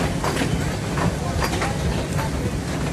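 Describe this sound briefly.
Steady low hum of factory machinery, with scattered light knocks and plastic rustles as bagged small engines are set down into cardboard shipping crates.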